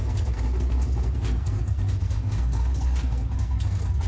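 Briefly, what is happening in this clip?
Cammed 427 cubic-inch LSX V8 with a Kong supercharger idling loudly, with an uneven, pulsing beat.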